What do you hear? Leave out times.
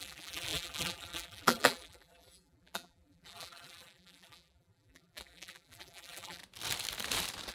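Hands handling a battery-operated toy monkey and its base.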